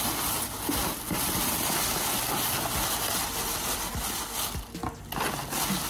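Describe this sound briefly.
Thin plastic carry-out bag rustling and crinkling as a foam clamshell takeout box is pulled out of it and handled, with a few sharp knocks as the box is set down on the counter.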